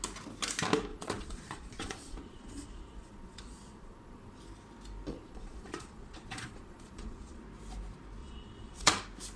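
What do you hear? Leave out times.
Irregular sharp clicks and light knocks of plastic and sheet-metal parts being handled and fitted together on an HP LaserJet P1102 laser printer during reassembly.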